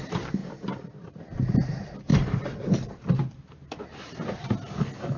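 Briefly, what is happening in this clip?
A utility knife cutting through packing tape and cardboard on a taped-up box, with irregular faint clicks, scrapes and short tearing sounds as the box is turned and worked open.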